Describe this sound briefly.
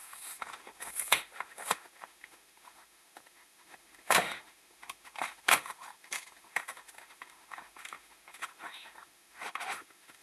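Packaging of a toy-and-candy box being torn open and handled: irregular crackles, rustles and a few sharper tearing strokes.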